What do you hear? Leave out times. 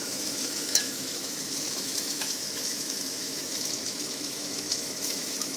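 Whole capelin shallow-frying in oil in a cast-iron pan, a steady sizzle throughout.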